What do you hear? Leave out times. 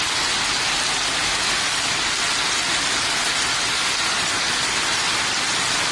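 Heavy rain pouring onto a flooded street and parked cars, a steady hiss of drops splashing on water and car bodies.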